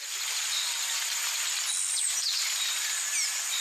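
Forest ambience: a steady high insect drone, with a few short bird chirps sweeping down in pitch about halfway through and again near the end.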